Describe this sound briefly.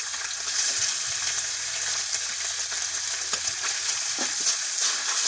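Corned beef and onions sizzling in a hot pan while a spatula stirs and scrapes them.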